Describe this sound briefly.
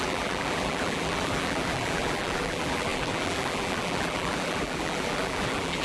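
A torrent of floodwater surging through a town street, a loud steady rushing noise with a few faint knocks now and then.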